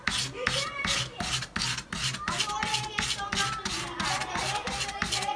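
Double-edged carving knife blade being sharpened on wet sandpaper, rubbed back and forth in quick, even rasping strokes about three times a second.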